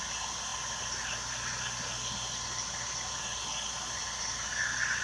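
Steady low hiss with a faint hum of background room noise, and a brief faint rustle about four and a half seconds in.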